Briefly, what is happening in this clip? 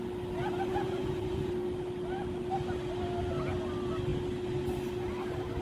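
Outdoor amusement-park thrill ride running, a steady machine hum over a low rumble.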